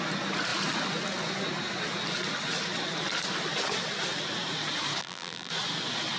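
Steady outdoor background hiss with a faint high-pitched drone, broken by a few brief sharp clicks or rustles, most of them around the middle.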